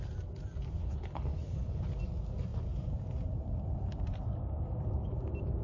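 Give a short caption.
Twin-engine jet airliner's engines rumbling steadily and low as it climbs away after take-off.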